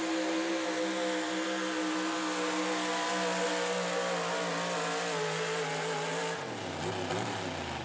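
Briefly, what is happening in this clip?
4WD pulling truck's engine at full throttle on a pull.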